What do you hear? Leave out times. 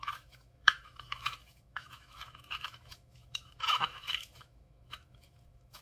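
Thick slime being stretched, squeezed and folded by hand, making sticky crackles and popping clicks.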